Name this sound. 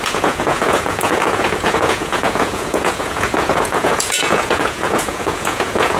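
spray paint, scissors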